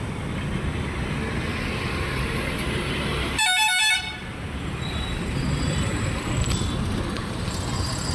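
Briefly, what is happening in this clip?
Steady road traffic of motorbikes, scooters and cars, with vehicle horns honking.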